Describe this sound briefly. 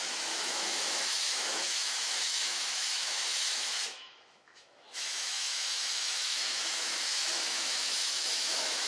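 Gravity-feed compressed-air spray gun hissing steadily as it sprays a coat of primer.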